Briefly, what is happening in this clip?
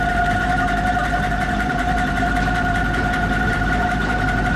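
Bamboo angklung ensemble shaken in a fast rattling tremolo, holding a long chord.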